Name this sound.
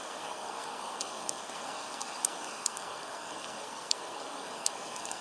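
bullfinch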